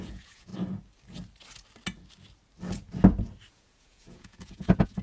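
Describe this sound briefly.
Rusty steel brake caliper parts being handled and set down.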